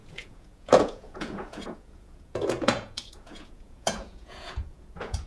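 Kitchen dishes being handled: a string of irregular knocks, clatters and scrapes as bowls and plates are taken out of a wooden cabinet and set on the counter, the sharpest knock about half a second in.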